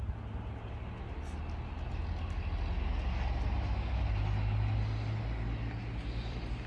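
Low rumble of a passing engine, swelling to its loudest about four and a half seconds in and then fading away.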